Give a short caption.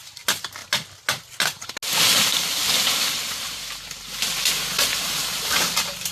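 Bamboo leaves rustling and dry leaf litter and twigs crackling and snapping as someone pushes through a bamboo thicket and handles bamboo stems.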